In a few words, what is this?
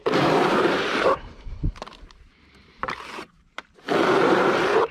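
trowel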